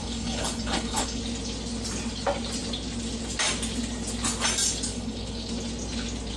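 Sausages sizzling in an oiled skillet, a steady hiss, while jars and utensils click and knock on the kitchen counter, the sharpest knock a little past three seconds in. A low hum runs underneath.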